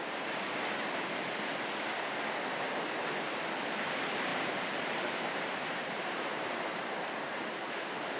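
Steady, even rushing of sea surf, with no boat engine standing out.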